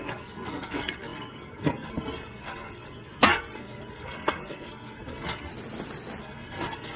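Objects and a bag being handled while packing: scattered light knocks and clicks, with one sharp knock about three seconds in.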